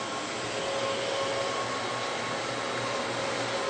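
Rotary floor buffer with an abrasive screen running over a red oak floor, scuffing off the old polyurethane, with the dust extractor hosed to it running too. A steady machine drone with a steady whining tone.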